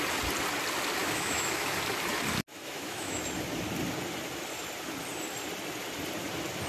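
A steady outdoor rushing hiss that breaks off abruptly twice as the footage cuts. Faint, short, high falling chirps repeat through the middle part, and the hiss drops quieter after the second break near the end.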